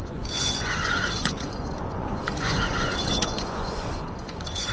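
Spinning reel cranked in short spells about two seconds apart, its gears whirring with small clicks as a hooked fish is reeled in, over a steady low rumble.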